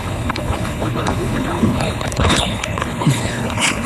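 A basketball bouncing on a hard outdoor court, a few uneven thumps with the loudest about halfway through, over faint background voices.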